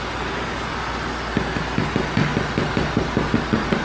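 KitchenAid stand mixer running on low with a steady motor hum as its flat beater turns banana bread batter. A bit over a second in, a light regular knocking joins it, about five knocks a second.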